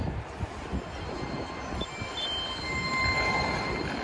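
Outdoor urban ambience: a low, uneven rumble with a steady noisy background and a few faint, thin high-pitched squeals about halfway through.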